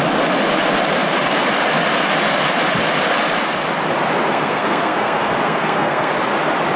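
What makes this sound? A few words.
river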